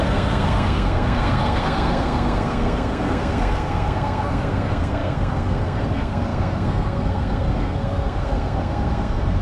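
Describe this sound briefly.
Street traffic: a steady drone of vehicles on the adjacent street.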